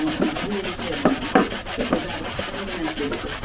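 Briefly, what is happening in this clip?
A pad rubbing wax into the bare wooden seat of an old step ladder chair in quick back-and-forth strokes, a steady rasp.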